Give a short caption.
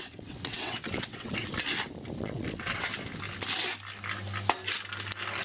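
Electric drum concrete mixer running with a steady hum while its drum tumbles a dry, crumbly slag-and-ash cinder-block mix, giving a continuous gritty rattle and clatter.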